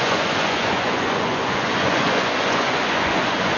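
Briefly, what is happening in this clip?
Small sea waves breaking and washing up a sandy beach: a steady, continuous surf wash.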